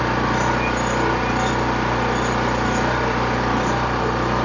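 Champion 3000-watt portable generator's small gasoline engine running steadily at a constant speed, while its alternator puts out no power.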